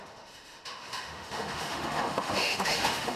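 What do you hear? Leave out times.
Feral hog squealing, along with the metal cage trap and livestock trailer rattling and clanking as the hog is moved from the trap into the trailer.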